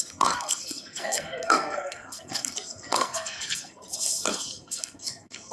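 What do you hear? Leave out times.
A pickleball rally.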